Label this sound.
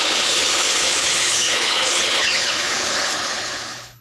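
miter saw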